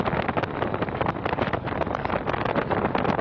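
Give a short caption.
Vehicle driving along a road, heard as a steady rush of wind buffeting the microphone over the road and engine noise, with many small clicks throughout.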